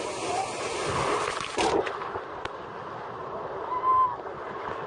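Rough surf churning and sloshing around a camera held down in the waves, with a loud splash about one and a half seconds in. A brief high-pitched tone sounds about three and a half seconds in.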